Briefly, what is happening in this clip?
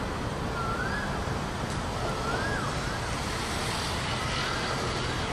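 Steady city traffic rumble.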